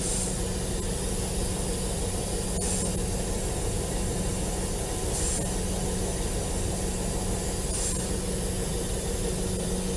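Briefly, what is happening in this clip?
Alco RS8 diesel-electric locomotive running steadily under way, heard from on board: a constant engine drone over the rumble of the ride.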